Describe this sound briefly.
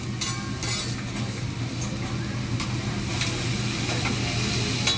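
Mixed vegetables sizzling on a flat steel teppanyaki griddle.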